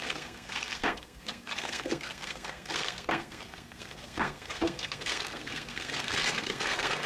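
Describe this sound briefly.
Paper sheets rustling and crackling as they are handled and shuffled on a desk, in an irregular run of sharp crinkles with a few light knocks.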